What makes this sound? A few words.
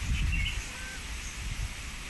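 bird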